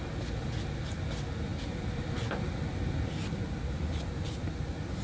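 Flat watercolour brush stroking a wet wash across paper: faint, irregular swishes over a steady low hum.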